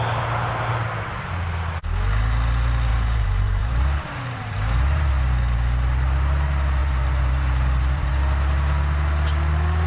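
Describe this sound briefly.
Fendt Favorit 818 tractor's six-cylinder diesel engine working under load while pulling a Väderstad Rapid seed drill. The engine note rises and falls a few times and holds steady the rest of the time, with two abrupt jumps in the sound.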